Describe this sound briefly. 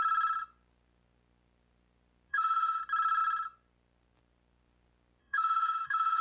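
Push-button desk telephone ringing.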